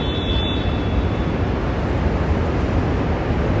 Soundscapes > Urban
Two Subway Train passing overhead on the Manhattan Bridge. I use this sound as background sound for videos set in a city.
Bridge, Cinematic, Free, Locomotive, Manhattan, Motorway, Movie, Passing, Public, Ride, Subway, Trains, Transport, Transportation